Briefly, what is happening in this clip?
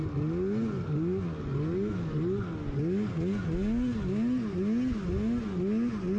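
Older Polaris RMK two-stroke snowmobile engine being ridden.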